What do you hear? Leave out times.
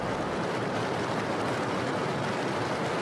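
Low, steady rain: an even hiss of falling rain with no other events.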